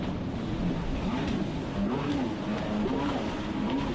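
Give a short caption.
Stand-up jet ski engine revving up and down, its pitch rising and falling several times as the rider works the throttle through turns.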